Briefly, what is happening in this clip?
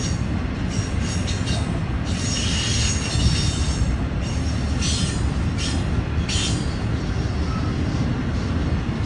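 A slow BNSF intermodal freight train's cars rolling past, with a steady low rumble of wheels on rail.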